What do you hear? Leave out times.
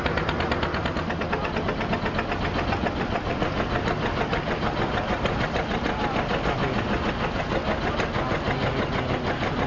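A wooden boat's inboard engine running at low speed while docking, with a fast, even knocking beat.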